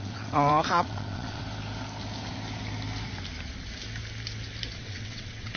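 Fire truck engine running at idle, a steady low hum whose pitch shifts slightly about three and a half seconds in.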